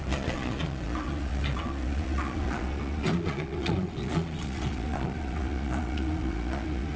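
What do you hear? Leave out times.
Komatsu PC78US mini excavator's diesel engine running steadily under load as it demolishes a brick wall, with a steady tone over the engine hum. Scattered knocks and crashes of breaking masonry and falling debris come throughout.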